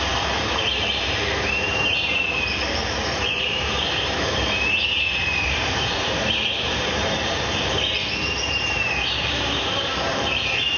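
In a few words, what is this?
noise soundscape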